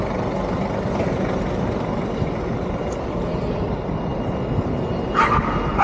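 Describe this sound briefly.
Steady rushing noise of riding along on a bicycle.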